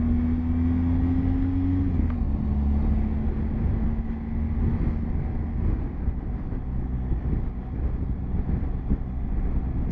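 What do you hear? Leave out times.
BMW R1250 GS Rallye TE's boxer twin engine pulling hard with heavy wind rush over the helmet-mounted microphone.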